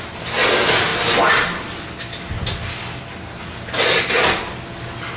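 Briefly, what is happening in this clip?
Painted canvas being torn and pulled away from its wooden stretcher frame by hand, in several rough scraping, ripping bursts.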